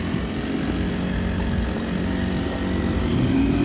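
Honda GX35 35cc four-stroke engine on a kayak outboard drive running steadily at cruising speed, getting a little louder about three and a half seconds in.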